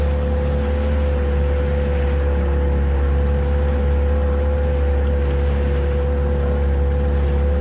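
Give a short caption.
Outboard motor of a small speedboat running steadily, with water and wind noise on the microphone.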